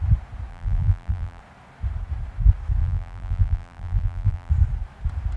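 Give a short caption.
Irregular low thumps and bumps of handling noise, picked up at the microphone while drawing with a stylus on a pen tablet, over a faint steady hiss.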